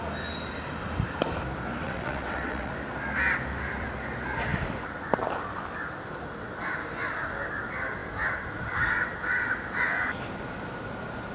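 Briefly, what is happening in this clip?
Crows cawing again and again.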